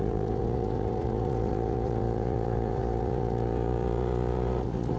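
Motorcycle engine pulling under acceleration while riding, its pitch climbing steadily, then a gear change about four seconds in that drops the revs.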